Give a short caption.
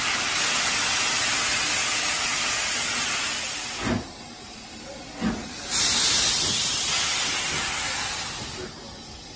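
Steam locomotive 6233 Duchess of Sutherland, an LMS Princess Coronation Class Pacific, hissing loudly with escaping steam.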